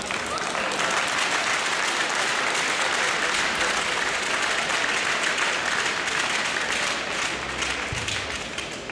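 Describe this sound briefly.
Table tennis balls clicking off bats and tables, irregular and overlapping from play on several tables.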